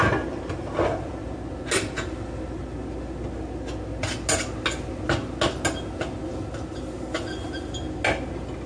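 A plastic spatula stirring and scraping in the nonstick inner pot of a small electric rice cooker. It gives a dozen or so light, irregular taps and clicks.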